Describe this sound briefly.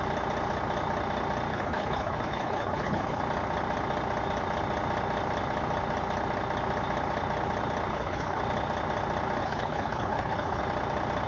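Detroit Diesel Series 60 diesel engine of a 2002 MCI D4000 coach running steadily, heard from the rear of the bus, where the engine is. It holds one even pitch throughout, with no shifts or surges.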